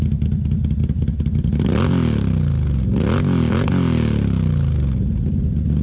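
Can-Am Renegade XMR 1000R's Rotax V-twin idling through a freshly installed aftermarket dual exhaust. The throttle is blipped a couple of times about one and a half to three and a half seconds in, with the pitch rising and falling back, before the engine settles to idle again.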